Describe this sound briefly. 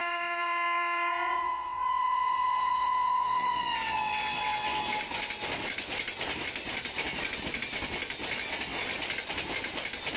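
Express train passing at about 130 km/h.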